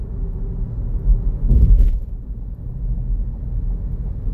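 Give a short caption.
Car travelling at highway speed: a steady low road and wind rumble, with a few brief knocks.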